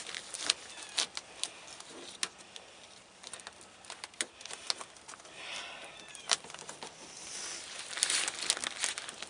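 Duct tape being pulled off the roll and pressed down over a plastic trash bag, with the plastic crinkling and crackling. There are many short crackles and one longer rasp of tape coming off the roll about eight seconds in.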